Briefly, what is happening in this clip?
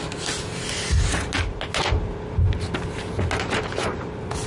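Thin plastic protective wrap crinkling and rustling as it is pulled off a new laptop, in many short, irregular crackles.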